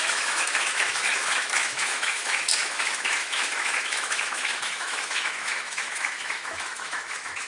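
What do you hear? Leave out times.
Audience applauding.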